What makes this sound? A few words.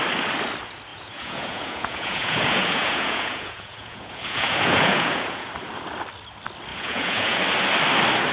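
sea waves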